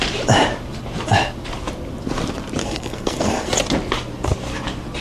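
A person getting up from a desk chair and moving about: a few short knocks and squeaks, soft footsteps and some rustling, over a steady low room hum.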